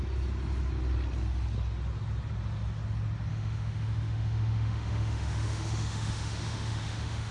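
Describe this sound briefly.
Low, steady diesel rumble of an approaching freight train's locomotive.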